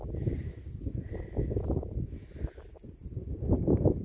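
A Thoroughbred horse walking on soft dirt, its hooves falling in soft, uneven steps over a low steady rumble.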